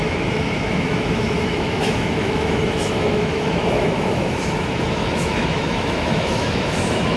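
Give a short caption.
SBS Transit C951 Downtown Line metro train running, heard from inside the passenger carriage: a steady, loud rumble of wheels and running gear with a few steady whining tones over it.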